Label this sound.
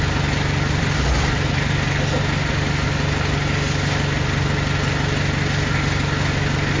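truck engine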